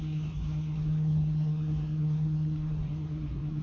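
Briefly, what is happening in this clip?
A quiet, steady low hum with a faint pulsing underneath.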